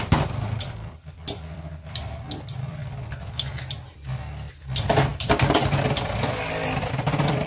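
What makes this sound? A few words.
spinning top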